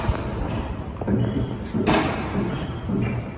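Shoes scuffing and small wheels rolling on concrete as a Robinson R66 helicopter is pushed by hand on its ground-handling wheels. There are three short scrapes, the last near the end, with faint low voices in between.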